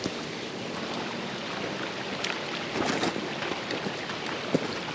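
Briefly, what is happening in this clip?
Mountain stream rushing steadily over rocks, with a few sharp knocks of hiking boots stepping on the stones.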